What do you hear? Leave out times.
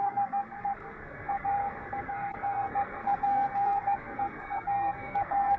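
Morse code (CW) received by a software-defined radio on the 20-metre band.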